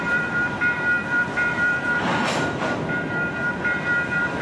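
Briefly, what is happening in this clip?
Freight train of covered hopper cars rolling through a level crossing: steady rumble and rattle of wheels on the rails.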